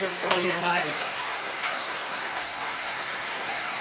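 Steady hiss of rain falling. A voice speaks briefly in the first second.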